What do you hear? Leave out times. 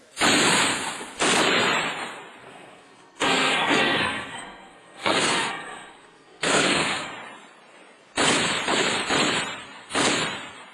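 Gunfire from several 7.62 mm NATO weapons firing together: about thirty loud reports.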